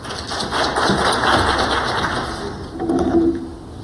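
Brief, scattered light applause from an audience in a hall, many small claps that rise and fade, followed about three seconds in by a short low-pitched sound.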